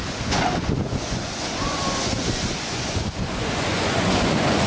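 Hurricane wind buffeting the microphone over heavy surf breaking and washing over a seawall. It is a dense, continuous rush of wind and water that grows louder in the last second and a half.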